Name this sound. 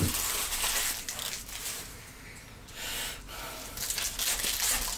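card pack wrapper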